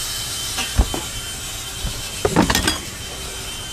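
Rummaging through a storage bin of gear and tools: a low thump about a second in, then a quick clatter of hard objects knocking together a little past halfway.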